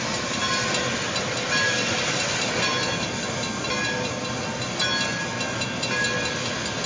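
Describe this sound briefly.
Steam hissing from the open cylinder cocks of Pere Marquette 1225, a 2-8-4 Berkshire steam locomotive.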